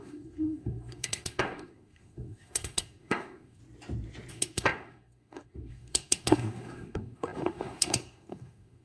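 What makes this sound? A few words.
ratchet wrench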